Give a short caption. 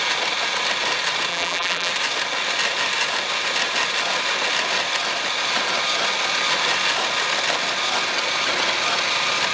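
Makita XGT PB002G 40V cordless portable band saw running at low speed (setting 2) with a worn blade, cutting thin-walled stainless steel tube with a steady, high metallic whine.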